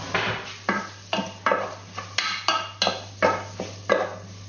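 Wooden spoon stirring chopped shallots and butter in a saucepan as they begin to fry, scraping the pan in short strokes about two to three times a second.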